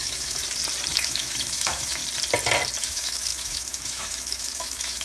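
Halibut fillets sizzling in butter in a stainless-steel frying pan: a steady frying hiss with small crackles.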